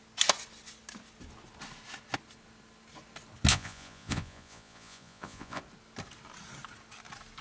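Plastic clicks and knocks from handling a truck's loose lower dash panel while working the OBD port and a small LED light out of it. A scattered handful of sharp clicks, the loudest about half a second in and two more in the middle.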